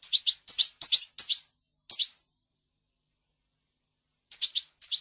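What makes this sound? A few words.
songbird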